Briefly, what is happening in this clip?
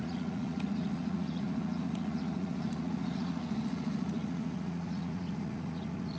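The Gazelle replica kit car's engine runs steadily with an even low hum.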